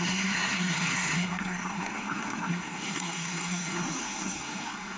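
Underwater sound heard through a scuba diver's camera: a hiss from the diver's regulator for about a second near the start, then quieter water noise with scattered short clicks over a low steady hum.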